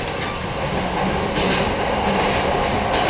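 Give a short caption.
Nose Electric Railway 7200-series electric train running along the line: a steady rumble with wheels clicking over rail joints at irregular intervals, heard from inside the leading car.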